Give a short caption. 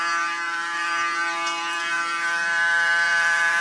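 Electric hair clipper running with a steady buzz as it cuts close-cropped hair, turning brighter and raspier now and then.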